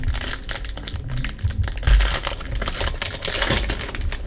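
Foil wrapper of a trading-card pack crinkling and tearing as it is opened and the cards are slid out, a faint crackle that gets busier about three and a half seconds in.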